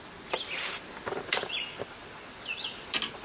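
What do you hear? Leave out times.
Small birds chirping again and again in the background, over scattered clicks and rustles from a fishing rod and its line being handled and threaded through the guides.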